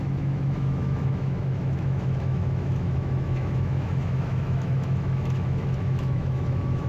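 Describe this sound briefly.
Steady diesel bus engine drone and road noise, heard from inside the cab of a bus cruising on the highway. It holds a constant low hum with a faint whine above it.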